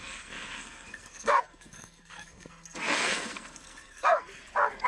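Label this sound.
dog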